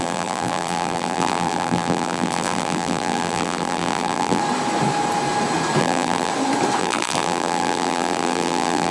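Steady hiss and thin whine of an Embraer ERJ-145's cabin air system, with scattered small knocks of footsteps and bags. One sharp clack about seven seconds in.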